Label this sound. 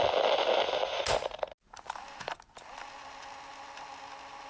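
silence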